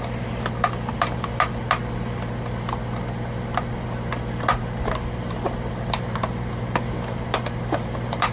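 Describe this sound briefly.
Irregular light clicks and taps of hard plastic being handled: a plastic toy box and its clear plastic tray being lifted and set down while a small screw is undone.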